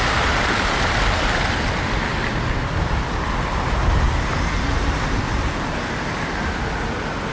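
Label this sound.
fountain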